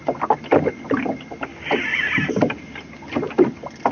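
Sea water slapping and lapping irregularly against the hull of a small boat, with a brief rasping hiss about two seconds in.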